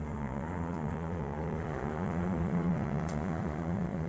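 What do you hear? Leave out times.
Heavy truck's diesel engine idling steadily.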